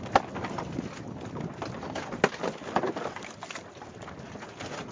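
Wind buffeting the microphone over the rush of water around a boat at sea, with a few sharp knocks or pops, the loudest about a third of a second in and again about two and a half seconds in.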